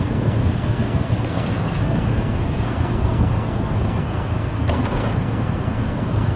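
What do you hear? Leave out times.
Steady city road traffic: the continuous rumble and tyre noise of vehicles on a busy street.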